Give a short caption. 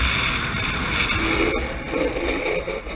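Wind rushing over the microphone and longboard wheels rolling on asphalt at speed on a downhill run.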